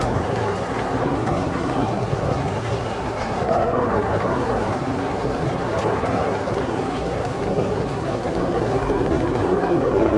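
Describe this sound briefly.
Steady rain with light traffic noise from vehicles on wet roads, a continuous hiss and rumble that swells and eases a few times as traffic passes.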